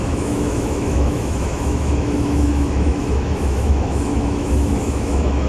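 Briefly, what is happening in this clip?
Berlin U-Bahn class H train heard from inside the car while running.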